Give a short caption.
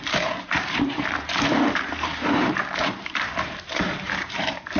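A hand stirring wet carp groundbait of maize, hemp, tiger nuts and flaked grain in a plastic bucket, freshly dosed with liquid flavouring: an irregular, busy rustling and crunching of the grains.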